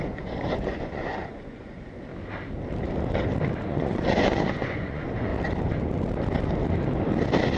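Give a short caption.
Skis hissing and scraping over packed snow on a downhill run, surging with each turn, with wind rushing over the microphone.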